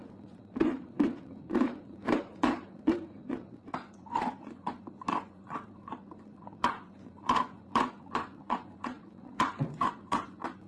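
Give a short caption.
Close-up crunching of dry chalk being bitten and chewed.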